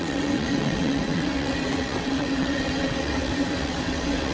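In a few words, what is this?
freight train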